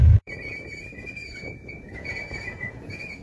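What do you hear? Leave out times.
Freight train boxcars rolling past, their wheels squealing against the rail in high, wavering tones over a faint rumble.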